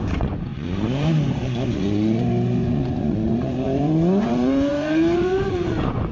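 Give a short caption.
Motorcycle engine revving repeatedly, its pitch climbing and falling again and again.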